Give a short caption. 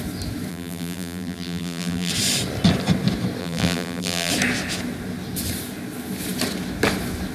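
Low room noise with a steady hum. A few sharp clicks or knocks come through it.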